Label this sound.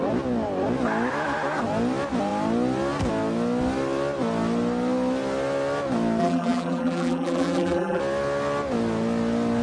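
car engine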